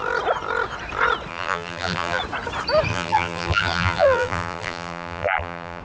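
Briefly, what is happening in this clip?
Coyotes whining and yipping over a carcass.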